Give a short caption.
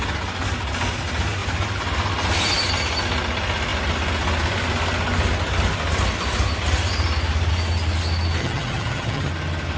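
Massey Ferguson 245 DI tractor's diesel engine running at low speed while the tractor is driven slowly, a steady low hum, with a few short clicks along the way.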